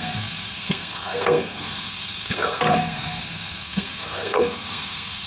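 Keys being pressed on a CNC router's handheld DSP controller: a few short clicks and blips about a second apart over a steady hiss.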